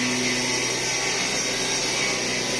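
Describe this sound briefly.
Combination planer-saw woodworking machine running: a steady motor hum under a loud, high cutting hiss.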